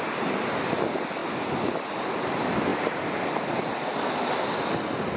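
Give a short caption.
Ocean surf breaking and washing up a sandy beach in a steady, slowly swelling rush, with wind buffeting the microphone.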